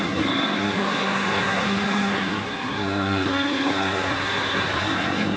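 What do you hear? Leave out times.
Hoover upright vacuum cleaner running steadily on carpet, a loud motor whine and rush of air with a low hum that swells and dips as it is worked over the floor.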